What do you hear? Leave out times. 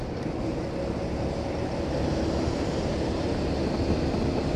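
Motorcycle riding at steady cruising speed: a continuous engine drone mixed with rushing wind and tyre noise.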